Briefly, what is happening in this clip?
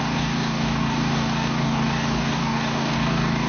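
Generac GP3500 portable generator engine running steadily under load.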